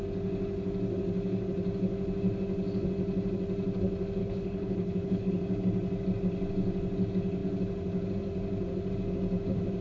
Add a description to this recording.
The sound of kybernetic op art objects of the private collection of Lutz Dresen. Here no.02 an rotating object by zero artist Uecker, soundmap nrw - topographic field recordings, social ambiences and art places